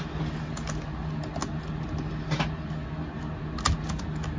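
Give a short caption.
Typing on a laptop keyboard: a run of irregular, light key clicks as a short phrase is typed out.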